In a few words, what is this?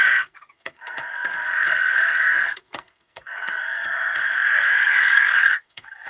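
barn owl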